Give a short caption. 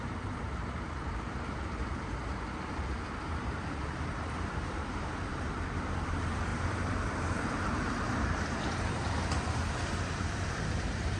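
Steady city street traffic.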